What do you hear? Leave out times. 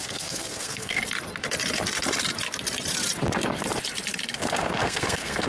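Long-handled brush scrubbing the wet, mossy cockpit floor of a yacht: repeated scraping strokes with many small clicks and knocks.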